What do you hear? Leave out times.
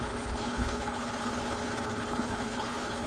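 Super 8 film projector running: a steady motor whirr and hum, with a few faint low bumps.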